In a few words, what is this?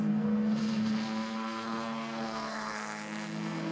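race car engine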